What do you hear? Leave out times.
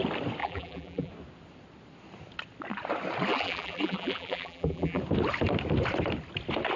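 Kayak paddle strokes in calm water.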